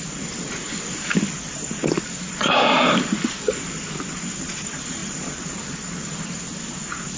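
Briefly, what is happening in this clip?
Insects droning in a steady high-pitched chorus.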